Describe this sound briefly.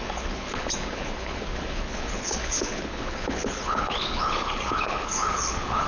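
Eurasian nuthatch calling with short, high notes repeated throughout.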